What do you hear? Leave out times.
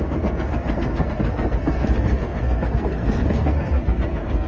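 Narrow-gauge steam locomotive No.11 'Maitland', a Beyer Peacock 2-4-0 tank engine, chuffing steadily as it hauls its train.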